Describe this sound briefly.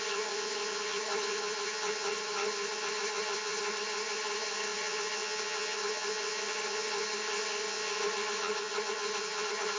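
Toro walk-behind stump grinder's small gasoline engine running at full throttle with a steady, wavering buzz while its toothed cutting wheel grinds into a stump.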